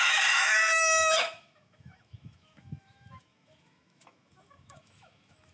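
Rooster crowing once: a loud crow that ends about a second in on a held final note. Faint clucks follow.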